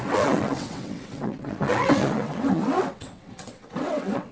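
Zip on a hard-shell suitcase being drawn open around the case, a rasping run in a few long pulls with short pauses between them.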